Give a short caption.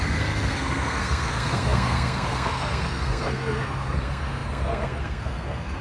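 Busy road traffic: a bus engine running close by and cars passing, with a low steady engine hum, under the chatter of a crowd of pedestrians.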